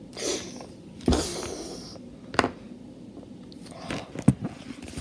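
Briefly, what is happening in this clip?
Scattered soft handling noises close to a phone microphone: light clicks, taps and rustles.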